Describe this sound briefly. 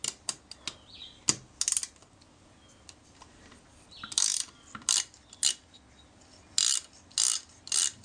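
Makita cordless drill-driver spinning bolts out of an engine case in several short whirring bursts.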